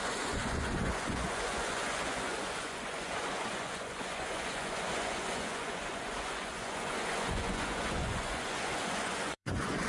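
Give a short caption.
Wind buffeting the microphone and sea noise on the deck of a sailing ship under way.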